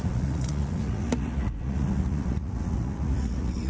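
Car engine and road noise heard from inside the cabin as the car drives slowly, a steady low drone, with a brief click about a second in.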